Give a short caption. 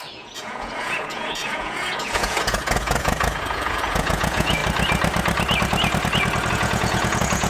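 Birds chirping and singing, with short, often falling calls.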